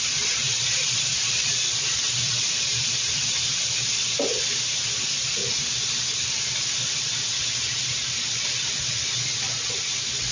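Chicken breasts sizzling steadily in a hot pan, mixed with the bubbling of a pot of pasta water at a rolling boil. A single light clink of a utensil comes about four seconds in.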